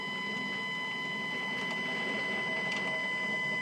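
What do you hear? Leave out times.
Stepcraft 840 CNC router's stepper motor driving the gantry along the Y-axis lead screw.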